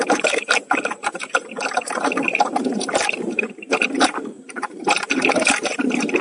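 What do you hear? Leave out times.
Bicycle rolling along a dirt and gravel trail: continuous tyre crunch mixed with many small clicks and rattles from the bike.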